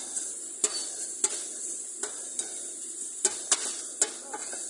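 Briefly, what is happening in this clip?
Metal spatula scraping and clanking against a large shallow steel frying pan as noodles and vegetables are stir-fried, over a steady sizzle.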